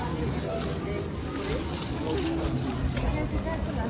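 Street ambience: faint voices of passers-by over a low, steady hum of traffic.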